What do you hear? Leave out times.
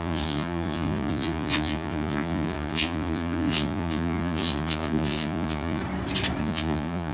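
Chinese kale stems and leaves snapped and torn apart by hand: a run of short, crisp snaps and leafy rustles, irregularly spaced, over a steady low hum.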